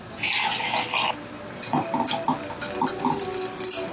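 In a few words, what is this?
spoon stirring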